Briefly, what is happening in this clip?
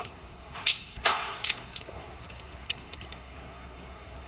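Metal tools and parts clinking and rattling in short bursts.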